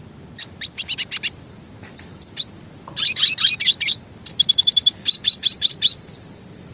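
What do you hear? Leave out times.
Red siskin (Spinus cucullatus) singing: scattered short high chirps broken by quick bursts of fast repeated trilled notes.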